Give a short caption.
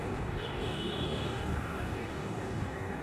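Steady city street ambience: a continuous rumble of traffic.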